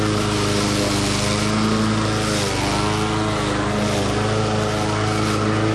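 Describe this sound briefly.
Cub Cadet SC500K walk-behind mower's 173cc engine running steadily as it cuts thick, tall grass.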